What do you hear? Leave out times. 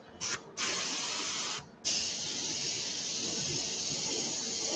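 Ammo by Mig Jiménez AirCobra airbrush spraying.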